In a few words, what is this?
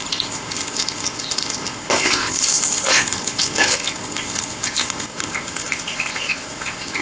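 frying butter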